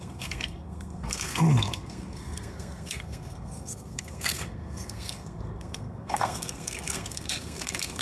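Small hard plastic toy parts clicking and clattering as they are picked up, shuffled and set down on a concrete floor, in scattered light knocks. About a second in, a brief louder sound slides down in pitch.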